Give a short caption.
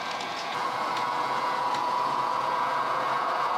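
Scale-model SD70ACe diesel locomotive's engine sound from an ESU LokSound DCC decoder, played through the model's small speaker.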